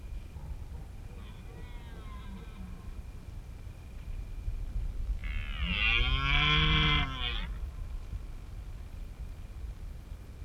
Sound effects > Animals
250910 22h43 Gergueil D104 - Brame
Subject : Stag bellowing in Gergueil. Sennheiser MKE600 with stock windcover. P48, no filter. A manfroto monopod was used. Weather : Processing : Trimmed and normalised in Audacity. Notes : Electric poles were close. So there's a slight buzz :/ Other spots we tried didn't have much activity or too much wind.